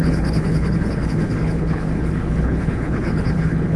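Pencil scratching on paper in quick repeated shading strokes over a steady low hum; the strokes thin out near the end.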